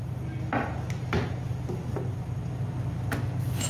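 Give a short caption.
Bakery work sounds: irregular knocks and clicks of tools and utensils over a steady low hum.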